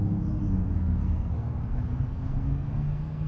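An engine running steadily with a low hum whose pitch drifts slowly up and down.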